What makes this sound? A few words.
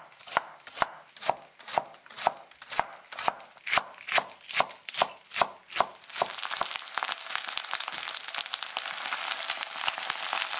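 chopping and frying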